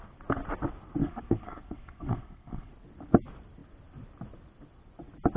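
Gemsbok oryx close to the microphone: irregular crunches, scuffs and taps, with one sharp click about three seconds in and another pair near the end.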